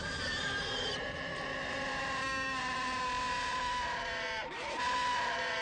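Film soundtrack of layered, sustained droning tones, with a brief warbling pulse about two and a half seconds in and a shift in the tones near five seconds.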